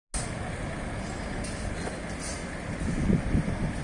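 Outdoor street ambience: a steady low rumble, growing louder about three seconds in.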